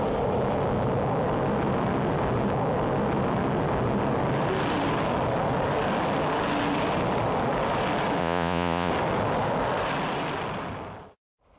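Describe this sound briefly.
Passenger train, a red CFR locomotive hauling coaches, passing close at speed. The rush of the train swells as it approaches.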